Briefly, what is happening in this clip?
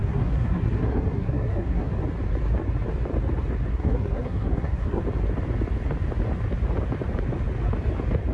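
Steady road and wind noise of a car travelling at speed, heard from inside the cabin, with wind buffeting the microphone.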